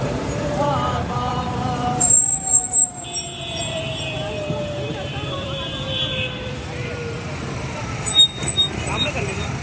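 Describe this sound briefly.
Street procession noise: many motorcycle and vehicle engines running in a dense crowd, with men's voices calling out.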